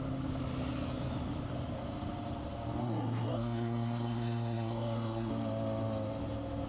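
Yamaha XJ6 inline-four motorcycle cruising at a steady speed, with wind and road noise. From about two and a half seconds in, a second engine note grows louder: a Honda XR 250 Tornado single-cylinder riding alongside.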